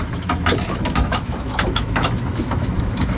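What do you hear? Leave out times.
Big-game fishing reel clicking irregularly while a marlin is fought on the line, over the steady low running of the boat's engine.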